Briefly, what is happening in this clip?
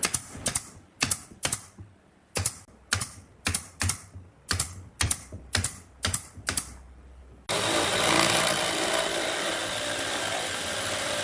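A pneumatic nail gun fires over a dozen quick, sharp shots into pine.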